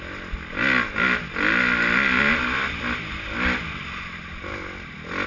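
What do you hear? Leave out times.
Dirt bike engine revving up and falling back over and over as the rider works the throttle through the gears, with scattered knocks and rattles from the bike bouncing over rough ground.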